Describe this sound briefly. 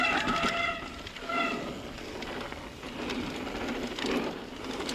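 Ibis Ripley AF mountain bike descending a dirt flow trail: a steady rolling rumble of the tyres on packed dirt with constant rattling and knocking from the bike over the bumps.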